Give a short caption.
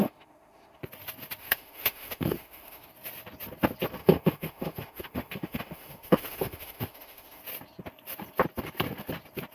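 Thin plastic bag crinkling and rustling as cheese balls are picked up by hand and dropped into it, with soft taps and scattered small clicks.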